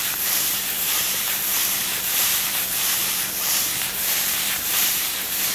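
Diced potato, sausage and vegetable hash sizzling in a frying pan as it is tossed, the sizzle swelling and fading roughly once a second. A short, louder knock near the end as the pan comes back down on the burner.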